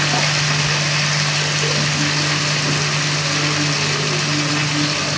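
Garlic, shallots and tomato sizzling steadily in oil in an aluminium kadai, with freshly added curry leaves on top, over a steady low hum.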